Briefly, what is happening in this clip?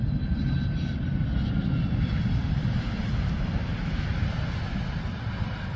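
Boeing 767 freighter's twin jet engines on approach, landing and rollout: a steady low rumble with a high whine.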